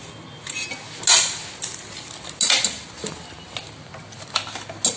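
Stainless-steel pots and a pressure cooker clinking and knocking as they are handled and a ruler is worked between them on a glass-top stove. There are several scattered light knocks and clinks; the loudest comes about a second in and rings briefly.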